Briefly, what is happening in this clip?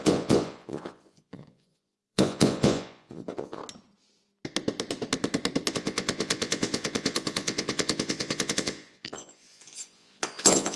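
Metal-on-metal peening of a sprung Maserati V8 engine mount's end: a few quick runs of hammer blows.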